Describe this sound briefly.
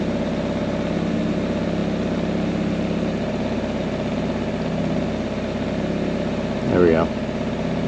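Geo car's engine idling steadily, heard from outside the car.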